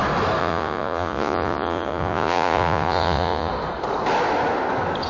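Squash rally: the ball cracking off rackets and the court walls about once a second, with rubber-soled court shoes squeaking on the wooden floor.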